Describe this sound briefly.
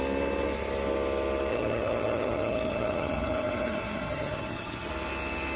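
CNC-controlled Clarke mill/drill machining aluminium connecting rods: the machine runs steadily.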